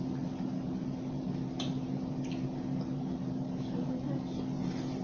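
Eating sounds: a few short clicks and smacks of people chewing and handling boiled shrimp, over a steady low hum.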